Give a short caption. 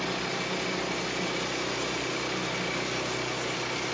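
Woodland Mills portable bandsaw mill with its small gas engine running steadily while the band blade cuts along a log. The sound holds the same loudness and pitch throughout.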